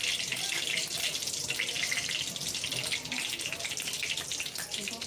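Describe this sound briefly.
Hot oil sizzling in a wok with a bay leaf frying in it.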